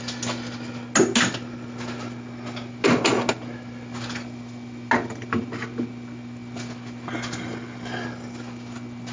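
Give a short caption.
Scattered light metal clicks and knocks as a tool holder is handled and taken off a metal lathe's toolpost, over a steady low hum.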